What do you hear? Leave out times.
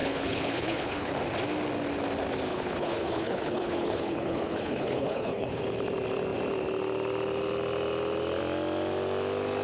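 Moto Morini 350 V-twin racing motorcycle under race load. Its engine note climbs as it accelerates and drops back as the throttle closes.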